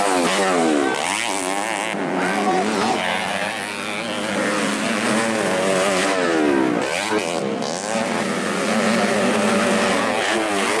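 Several modified underbone (bebek) motocross motorcycles revving hard, their engine notes overlapping and rising and falling in pitch over and over as riders open and close the throttle over the jumps.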